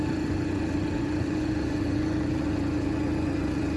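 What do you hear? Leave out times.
Motorcycle engine running at a steady road speed, its drone holding one pitch.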